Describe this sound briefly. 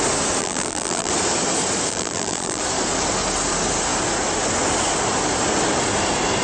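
ScotRail Class 158 diesel multiple unit running slowly past: a steady rumble from its underfloor diesel engines and wheels on the rails.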